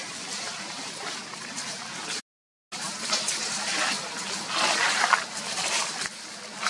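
Macaques scuffling through dry leaf litter: irregular rustling and crackling that grows louder after a brief drop to silence about two and a half seconds in.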